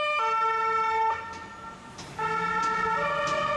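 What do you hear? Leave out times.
Emergency vehicle siren sounding a two-tone hi-lo.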